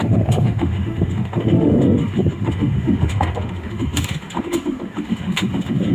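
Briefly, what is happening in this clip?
Wind buffeting the microphone over open sea in a small open fishing boat, a gusty low rumble that swells and falls, with scattered sharp clicks and knocks throughout.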